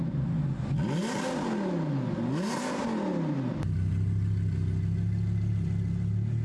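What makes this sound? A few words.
car engine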